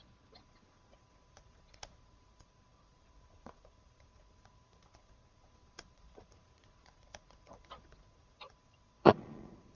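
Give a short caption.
Footsteps on a concrete path and small handling clicks, scattered and irregular.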